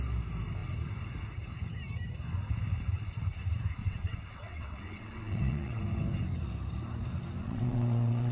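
Rally car engines rumbling, with one car's engine coming close near the end and holding a steady note, the loudest part.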